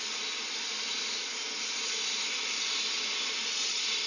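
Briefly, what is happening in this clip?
BR Standard Class 9F 2-10-0 steam locomotive No. 92212 letting off steam with a steady hiss.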